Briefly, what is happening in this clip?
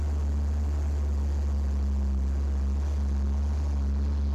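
Vehicle engine and road noise heard from inside the cab while driving.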